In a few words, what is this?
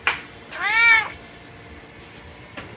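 cat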